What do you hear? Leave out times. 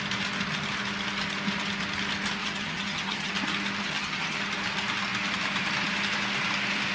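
Model trains running on the layout.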